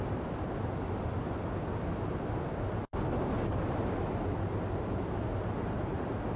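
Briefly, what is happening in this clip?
Steady rush of a mountain stream pouring over boulders.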